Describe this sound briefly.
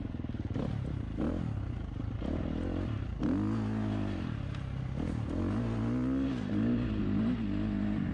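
Dirt bike engine under hard riding, its revs swinging rapidly up and down with the throttle, mixed with clatter and knocks from the bike.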